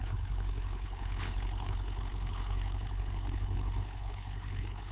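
Mahindra Yuvo Tech 585 4WD tractor's diesel engine running steadily, with one brief click about one and a half seconds in.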